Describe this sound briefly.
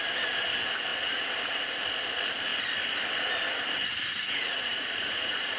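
Suzuki GSR750's inline-four engine running at a steady cruise while the bike is ridden, mixed with a steady rush of wind.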